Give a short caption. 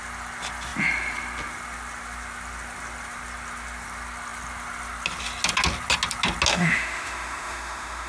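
A pH pen being handled in a plastic cup of nutrient solution.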